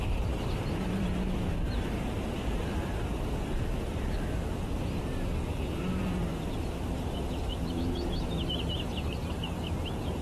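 Sheep bleating several times in short calls, over a steady low rumble. A small bird sings a quick run of high chirps about two-thirds of the way through.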